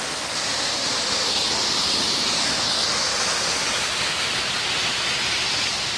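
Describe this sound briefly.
Rushing water from the waterfall, a steady hiss that swells a little now and then.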